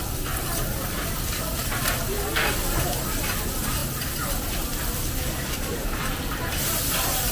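Egg and rice sizzling on a teppanyaki steel griddle while metal spatulas scrape and tap against the plate. Near the end the hissing grows louder.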